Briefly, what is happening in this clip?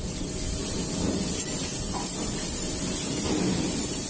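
YLM CNC pipe-bending machine running, a loud steady hiss over a low rumble.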